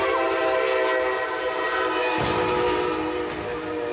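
Brightline passenger train sounding a long, steady horn blast as it bears down on the crossing, then a sudden loud crash about two and a half seconds in as it strikes the SUV stopped on the tracks. The horn keeps sounding after the impact and fades as the train passes.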